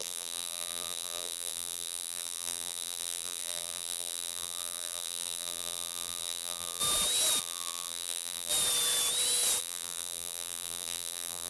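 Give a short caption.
Angle grinder with a cut-off wheel cutting square steel tubing: a high whine that sags as the wheel bites into the metal and recovers.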